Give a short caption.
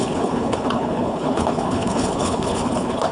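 A small plastic hand mixer and its plastic-wrapped beaters being handled: faint crinkling of the wrap with a few sharp clicks over a steady background hiss.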